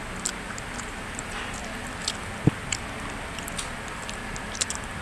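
Close-up eating sounds: a person chewing grilled chicken and rice, with small wet smacks and clicks as fingers pull the meat apart, and one louder knock about halfway through.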